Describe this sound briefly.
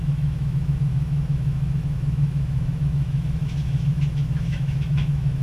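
Diesel engine of a Stadler GTW diesel-electric train running steadily at idle, heard from the driving cab.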